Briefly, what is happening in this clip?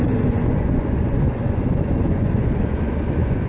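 Yamaha XT1200Z Super Ténéré's parallel-twin engine humming steadily at cruising speed, mixed with wind and road noise on the bike-mounted camera.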